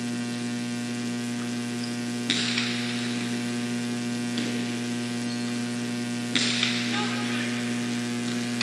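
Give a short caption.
Steady electrical mains hum on the broadcast's sound track.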